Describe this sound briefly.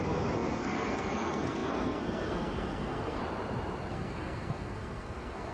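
F-15J fighter jets on landing approach with gear down, their twin turbofan engines giving a steady rushing noise with a high whine.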